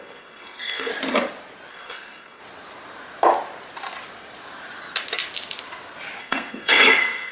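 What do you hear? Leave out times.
Kitchen utensil scraping and clinking against dishes: scattered soft knocks and scrapes.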